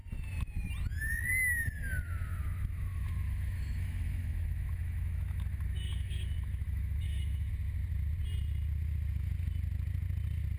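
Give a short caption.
Motorcycle engine running with a steady low rumble of engine and wind while riding.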